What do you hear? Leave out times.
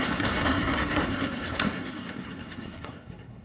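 Bowl gouge cutting into a dry wood blank spinning on a lathe, a steady loud scraping hiss of the cut.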